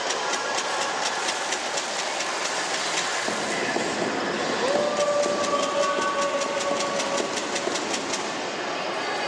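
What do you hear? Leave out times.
Spectators' din in a sports hall.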